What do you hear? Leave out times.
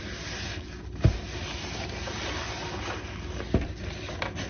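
A paper towel wiped back and forth across a hard tabletop, a steady rubbing hiss.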